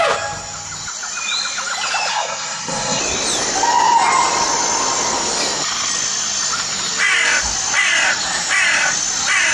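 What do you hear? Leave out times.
A string of different animal calls, one after another.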